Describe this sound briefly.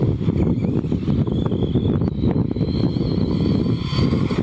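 Arrma Big Rock RC monster truck driving on a dirt track: its electric motor and gears whine, rising and falling in pitch with each burst of throttle, over a steady low rumble.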